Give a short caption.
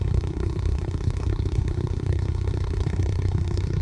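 Ford Fiesta ST Mk8's 1.5-litre three-cylinder turbo engine heard at the twin tailpipes, running steadily at about 1800 rpm with the exhaust flap open in normal mode.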